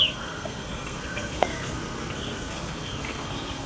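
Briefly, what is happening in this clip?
Outdoor ambience of small birds chirping.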